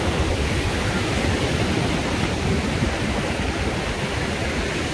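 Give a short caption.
Small waves breaking and washing up the sand: a steady rush of surf, with indistinct voices of beachgoers mixed in.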